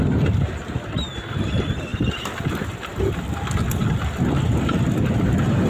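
Wind buffeting the microphone of a camera carried on a moving bicycle, a rumble that swells and fades in gusts, with a few faint clicks.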